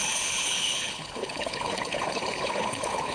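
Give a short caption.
Scuba diver breathing through a regulator underwater, in a slow regular cycle.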